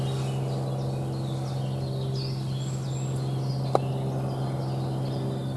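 Woodland ambience: birds chirping faintly over a steady low hum, with a single sharp click about four seconds in.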